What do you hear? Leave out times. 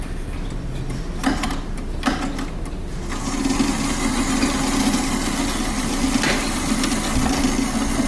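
Clock ticking with a couple of soft knocks.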